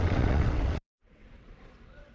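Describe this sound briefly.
Heavy wind buffeting on a GoPro Hero 9's microphone at riding speed, mixed with the knocks and rattles of a mountain bike over rough trail.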